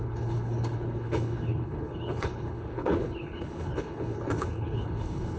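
Sharp clicks and knocks of a 1982 Ford Mustang GT's rear hatch lock being worked by hand, the loudest about a third of the way in, as the latch releases and the hatchback is opened. A steady low hum runs underneath.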